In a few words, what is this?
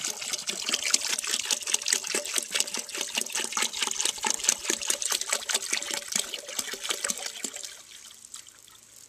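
pouring water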